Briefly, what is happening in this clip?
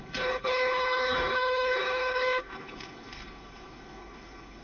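A sharp knock.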